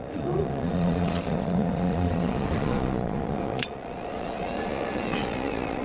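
Dominoes clattering as they topple, then the servo motors of a FANUC LR Mate 200iC robot arm humming steadily as the arm moves. A single sharp click comes about three and a half seconds in, as the gripper takes hold of a wooden block.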